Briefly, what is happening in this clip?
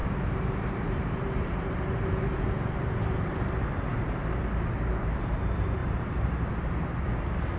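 Jet airliner engines on an Airbus A320 at takeoff power, a steady low rumble as it rolls down the wet runway and climbs away.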